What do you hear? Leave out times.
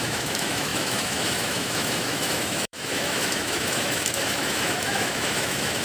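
Steady rain falling, a dense even hiss.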